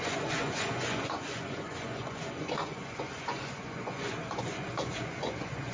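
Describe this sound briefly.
Metal spatula scraping and clacking against a wok as rice vermicelli is stir-fried over a high gas flame, with a steady rush of burner and sizzle underneath.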